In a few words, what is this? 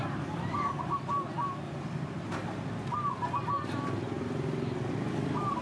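bird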